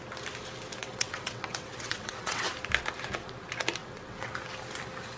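Small plastic zip-lock bags of square diamond-painting drills handled in the fingers: irregular light clicking and crinkling as the plastic is squeezed and the drills shift inside.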